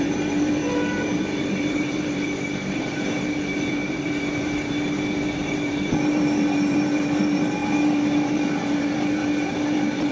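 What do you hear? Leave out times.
Heavy-duty commercial mixer-grinder running at speed, grinding whole spices into fine masala powder in its stainless steel bowl.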